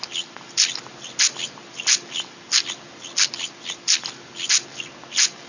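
Foley footsteps: short crisp scuffing steps in a steady walking rhythm, about three loud steps every two seconds with fainter ones in between.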